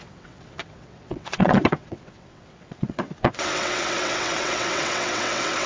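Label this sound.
metal parts, milling machine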